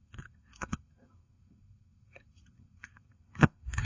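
A scatter of small, sharp clicks and crinkles of handling noise, with the sharpest click a little past three and a half seconds in.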